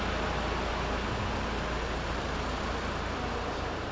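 Street traffic noise with the steady low rumble of a nearby motor vehicle's engine, easing slightly near the end.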